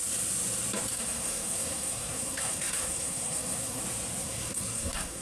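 Wok of chicken, potatoes and carrots cooking in just-added water, giving a low steady hiss, with a few light clicks.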